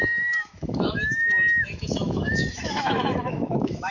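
High-pitched excited squeals from onlookers watching dolphins: three held shrieks, about half a second or more each, amid a babble of excited voices.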